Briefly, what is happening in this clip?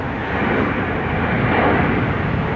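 Boeing 737-400's CFM56-3 turbofan engines at takeoff power during the takeoff roll and climb-out.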